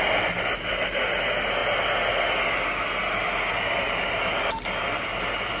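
Static hiss from a Motorola two-way radio's speaker as its channels are stepped through with no signal. A short key beep and a brief break in the hiss come near the end.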